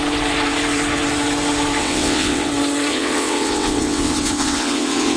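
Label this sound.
steam train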